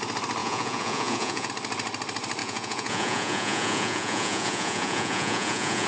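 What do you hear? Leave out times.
Small diesel engine driving a paddy thresher by belt, the thresher drum beating the grain from rice stalks fed into it.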